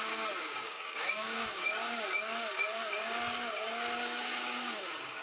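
Jaipan Fruttica blender motor running fast, blending fruit and water into juice in its plastic jar. The pitch wobbles up and down repeatedly as the load shifts, then falls as the motor is switched off and spins down near the end.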